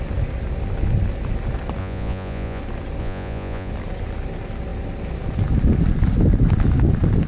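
Steady rain falling on wet street paving, with low rumbling gusts of wind buffeting the microphone, heaviest over the last couple of seconds.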